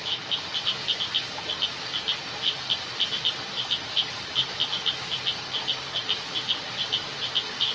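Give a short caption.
Night-time chorus of frogs and insects.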